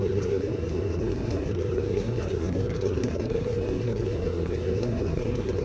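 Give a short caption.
Over-the-row grape harvester running steadily, its engine and machinery making a loud hum.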